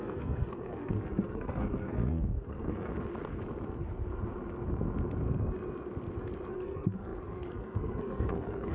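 Wind buffeting the microphone and the tyre of a Veteran Sherman electric unicycle rumbling over a dirt trail while riding: a steady, dense low rumble with no distinct events.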